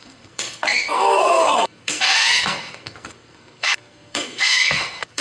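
A series of loud, sudden knocks and thuds with noisy rushes between them, from spinning hook kicks at a bottle set on cork blocks; the sound breaks off abruptly several times.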